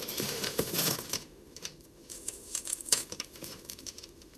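Metal jewelry chains and beads clinking and rustling as hands untangle a pile of necklaces: a busy patch of small clicks and rustle in the first second and a half, then a few scattered light clicks, one sharper about three seconds in.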